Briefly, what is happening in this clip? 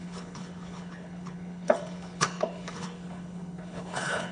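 Scattered light clicks, taps and scrapes of hands and a small metal tool working at a stainless steel bracket plate, over a steady low hum.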